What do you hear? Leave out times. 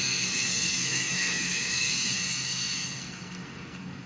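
Workshop machinery running with a steady high-pitched hissing whine over a low hum.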